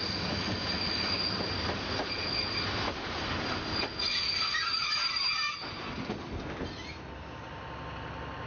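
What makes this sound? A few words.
train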